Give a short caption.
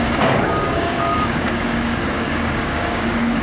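Caterpillar tracked excavator's diesel engine running while its travel alarm beeps in short runs as the machine tracks along.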